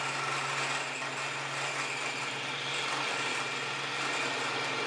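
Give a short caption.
Drill press spinning a cast fiberglass-resin piston while a nail ground to a chisel edge cuts an O-ring groove into it, the tool chattering against the resin.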